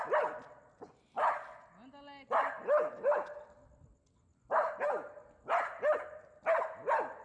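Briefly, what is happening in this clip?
A dog barking repeatedly in quick runs of two to four loud barks with short pauses between, while squared off with a cat.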